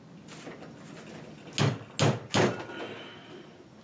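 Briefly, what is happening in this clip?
Side cutters clicking and knocking against a master cylinder body and a deck screw as an old brass tube seat is levered out of its port, metal on metal. Scattered sharp clicks.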